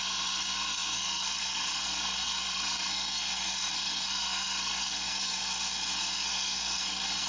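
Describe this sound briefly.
Electric belt sander running while the cut end of a copper pipe is held against the belt to take the burr off its outside edge.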